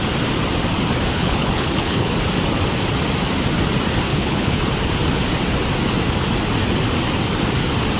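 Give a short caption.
Loud, steady rush of churning floodwater pouring through a concrete dam spillway.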